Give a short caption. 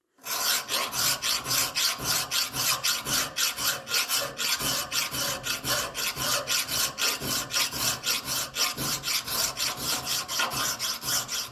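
Metal part of a hand press being hand-filed in a bench vise.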